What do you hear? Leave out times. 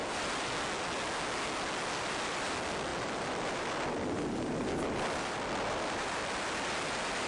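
Steady, loud rushing wind noise on the gliding FPV model plane's audio, with no motor running.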